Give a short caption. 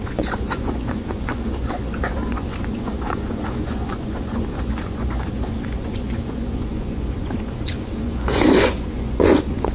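Close-up chewing of soft pasta in a cream sauce, with scattered short clicks and scrapes of a fork and spoon against a metal pan.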